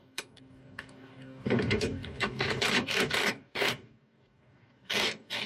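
Cordless drill with a socket extension backing out a transmission bolt: a faint motor whir, then a run of sharp clicking and rattling that stops about three and a half seconds in, and one more short burst near the end.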